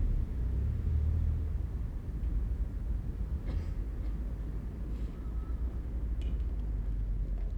Berlin: Vermessungspunkt Friedelstraße / Maybachufer - Klangvermessung Kreuzkölln ::: 02.12.2010 ::: 19:26